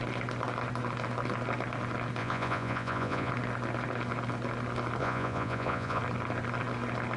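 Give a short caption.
Tap water boiling vigorously around a submerged CRT electron gun as current passes through it between the electrode terminals: a dense crackle of bursting bubbles over a steady low hum.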